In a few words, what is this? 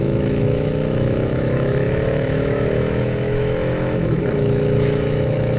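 motorcycle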